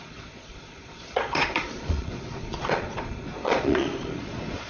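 Steel wire beaters clicking and knocking against a Hamilton Beach hand mixer as they are pushed into its sockets to lock them in. A few small sharp clicks and taps start about one and a half seconds in, the loudest near the four-second mark.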